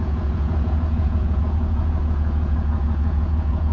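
Truck engine running steadily at an even, low pitch.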